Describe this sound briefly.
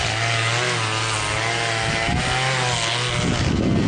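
A light propeller aircraft's engine droning as it flies over.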